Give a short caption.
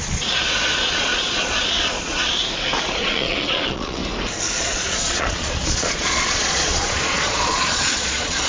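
Water jet from a garden-hose spray nozzle hissing and spattering against a muddy mountain bike as it is washed down.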